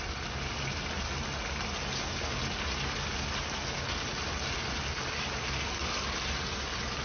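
Chicken curry masala sizzling steadily in a wok over a medium flame, with a few faint clicks as pieces of par-boiled potato are added. A steady low hum runs underneath.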